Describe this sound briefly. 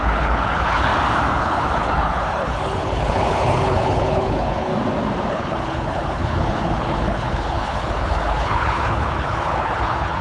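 Steady motorway traffic: the tyre and engine noise of cars and lorries passing at speed on the carriageway below, with a low rumble underneath.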